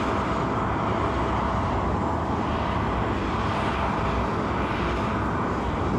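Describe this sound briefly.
Parked jet airliner running on the ramp: a steady whine and rumble with one constant pitched tone held throughout.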